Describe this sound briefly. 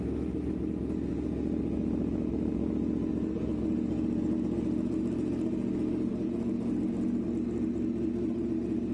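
Yamaha YZF-R1's crossplane inline-four breathing through an SC-Project exhaust.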